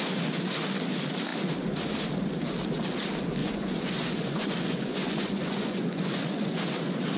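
Footsteps crunching through dry leaf litter as people walk, about two steps a second.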